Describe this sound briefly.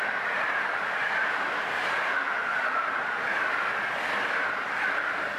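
PKP Intercity express train, hauled by an EU160 Griffin electric locomotive, approaching and passing at speed. Its wheels rumble and clatter in an even rhythm as the coaches go by, with a wavering high whine over the top.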